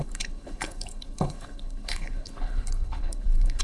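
Hand masher pounding and squishing stewed lamb, potatoes and beans into a paste: wet squelching, with two heavier thumps in the first second and a half.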